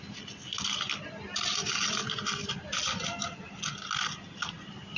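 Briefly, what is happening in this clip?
Dried red chillies crackling and rustling as they are broken by hand into a small stone mortar. The crackles come in short clusters.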